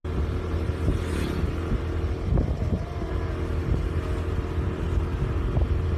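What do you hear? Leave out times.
Motor scooter running along a road.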